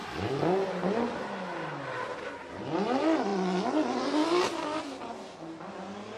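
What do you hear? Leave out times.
Single-turbo 2JZ straight-six in a Toyota GT86 drift car, revving hard and dropping off again and again as the car slides through the corners, its pitch rising and falling in repeated sweeps.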